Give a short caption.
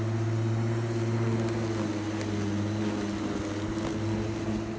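A small electric rotary lawn mower with a 35 cm deck running steadily as it cuts through long grass, with a low, even motor hum.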